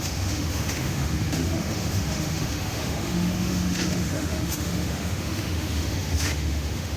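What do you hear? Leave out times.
Parked police car's engine idling steadily, heard up close, with a few scattered faint clicks over it.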